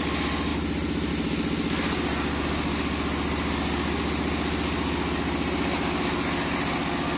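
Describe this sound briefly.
Wood chipper driven by a single-cylinder diesel engine, running steadily under load as it chips branches, with a constant rush of wood chips thrown out of the discharge chute.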